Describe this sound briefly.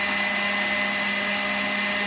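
Electric stand mixer running steadily, its wire whisk beating egg whites and sugar into stiff meringue: a constant motor hum with high, steady whining tones.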